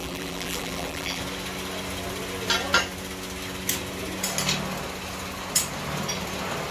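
Steel moulding flasks and a pouring ladle knocking and clinking as they are handled, in a few sharp metal clinks, the loudest about two and a half seconds in. A steady machine hum runs underneath.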